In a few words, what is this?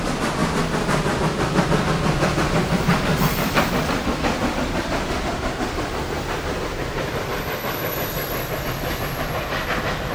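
steam train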